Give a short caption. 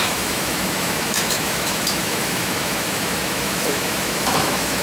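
Meat and vegetables sizzling in a wok over a gas flame, with a metal spatula clacking and scraping against the wok as they are stirred.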